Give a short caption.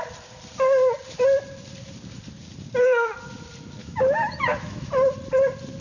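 Hounds baying on a rabbit's scent trail: several dogs giving repeated short barks and longer drawn-out bawls that overlap one another.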